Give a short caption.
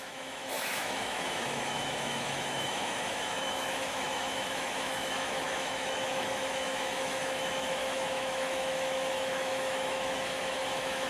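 CNC wood router running with a steady whine over a dense mechanical rush.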